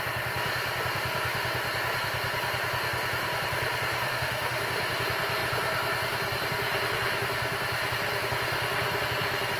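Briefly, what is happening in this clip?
Small engine of a portable bandsaw mill running steadily, with a hiss over its drone, growing fainter as the saw carriage travels away along the rails.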